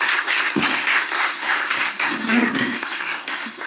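Audience applauding, the clapping thinning out and fading near the end. A single low thump about a second in.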